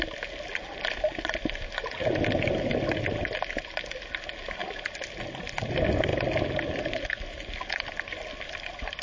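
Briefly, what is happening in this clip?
Muffled underwater sound heard through a waterproof camera housing.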